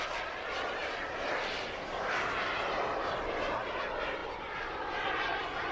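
Subsonex JSX-2 mini-jet's single PBS TJ100 turbojet running at power through aerobatic manoeuvres: a continuous loud jet rush whose tone slides up and down as the jet moves across the sky.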